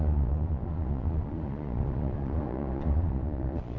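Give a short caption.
Steady low rumble of road traffic crossing the bridge overhead.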